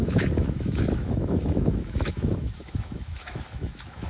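Snow boots stepping through soft mud, about one step a second, with wind rumbling on the microphone.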